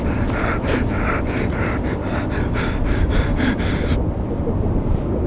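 A man panting hard, quick heavy breaths about three or four a second, that stop about four seconds in.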